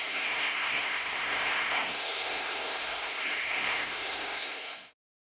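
Angle grinder with a cut-off disc cutting into a round steel bar: a loud steady grinding hiss with the motor's whine sagging in pitch and picking up again as the disc is pressed into the steel. It cuts off suddenly about four and a half seconds in.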